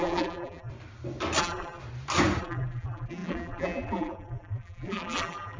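Tire-changing equipment and tools in rapid use: four short, sharp noisy bursts of hissing and clatter over a steady low hum of shop machinery.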